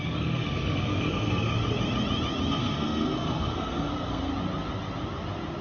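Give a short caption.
South Western Railway Class 450 Desiro electric multiple unit pulling away from the platform, its traction motor whine climbing in pitch as it accelerates over the rumble of wheels on rail.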